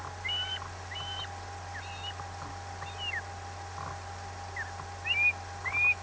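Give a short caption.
Ospreys calling.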